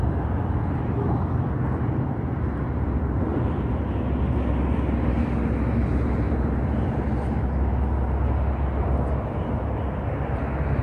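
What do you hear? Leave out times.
Steady low rumble of outdoor traffic and wind.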